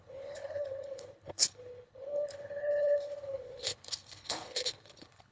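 Die-cut cardboard parts being popped out of a sheet and handled: crisp paper clicks and rustles, the loudest a sharp snap about four and a half seconds in. A faint drawn-out tone sounds twice underneath.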